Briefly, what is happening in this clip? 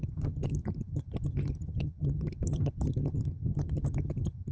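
Close-miked mouth sounds: a dense run of small wet lip and mouth clicks and smacks, made with the lips pressed against a pair of pencil condenser microphones. Heavy muffled low thumps come from the mics pressing and rubbing on the lips.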